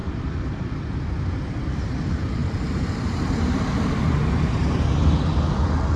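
A motor vehicle passing on the road, its tyre and engine noise swelling to a peak about two-thirds of the way through, then fading near the end.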